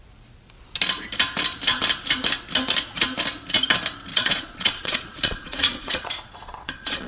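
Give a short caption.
Camera and its mount being handled and repositioned close to the microphone.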